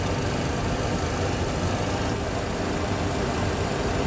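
Steady cockpit noise of a Boeing 737 Classic full-flight simulator in the climb: a loud, even rush of simulated engine and airflow noise.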